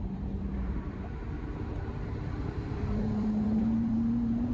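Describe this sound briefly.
Nissan Skyline R32 GT-R's twin-turbo straight-six heard from inside the cabin under way, its note rising in pitch several times with short breaks between, over heavy road and wind noise.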